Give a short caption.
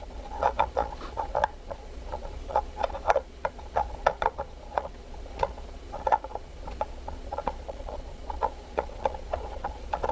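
Quick, irregular clicking and rattling as a Turgo turbine runner with stainless spoons is turned by hand in its plastic housing.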